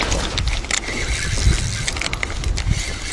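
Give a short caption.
Spinning reel being cranked while a hooked asp is played on a bent rod, giving scattered clicks and ticks over a steady low rumble.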